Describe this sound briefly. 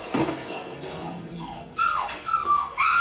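Angry house cat yowling and growling: a string of wavering, drawn-out wails that rise and fall in pitch.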